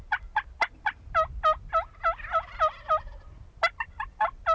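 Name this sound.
wild turkey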